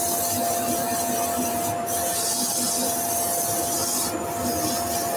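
Abrasive paper held by hand against a sycamore platter spinning on a wood lathe: a steady hiss of hand sanding, 240 grit. It lifts off briefly about two seconds in and for about a second near the end, over the lathe's steady hum.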